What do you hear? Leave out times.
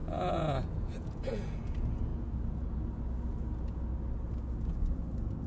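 Steady road and engine noise inside a moving car's cabin.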